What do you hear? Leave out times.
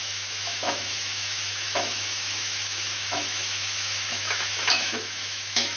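Chopped green beans, sweet corn and spices sizzling in hot oil in a wok.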